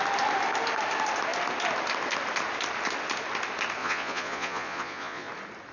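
Large audience applauding. The clapping thins out over the last few seconds and dies away.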